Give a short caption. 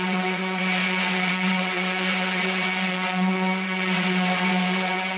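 Electric random orbital sander running on an epoxy resin door panel: a steady motor hum with a scratchy sanding hiss that swells and fades as the pad is moved across the surface.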